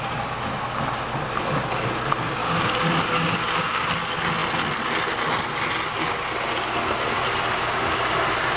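Model train of streamlined passenger cars rolling past on the layout track: a steady rumble and hiss of wheels and running gear on the rails, growing louder about two and a half seconds in.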